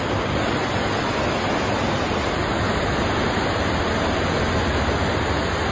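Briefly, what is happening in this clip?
Heavy rain falling steadily as a dense, even hiss.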